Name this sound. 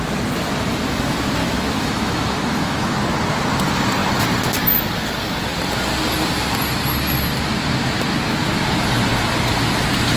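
background noise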